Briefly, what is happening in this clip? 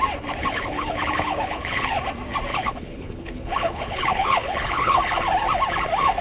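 Dense, irregular chattering of animal calls.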